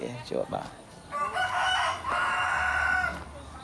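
A rooster crowing once, one call of about two seconds with a short break partway through.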